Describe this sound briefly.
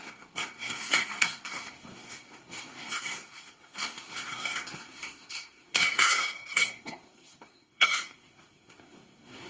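Aluminium frame tubes of a folding camping kitchen clinking and clattering against each other as they are pulled out of a carry bag and laid down.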